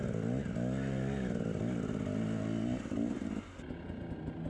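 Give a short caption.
Off-road enduro motorcycle engine running under load on a rough gravel track and through a river ford, the revs rising and falling repeatedly.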